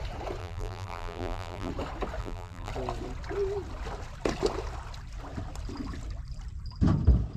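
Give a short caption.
Water trickling and sloshing close by.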